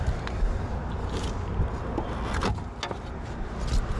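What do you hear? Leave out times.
Outdoor rooftop background of steady low road-traffic and wind rumble.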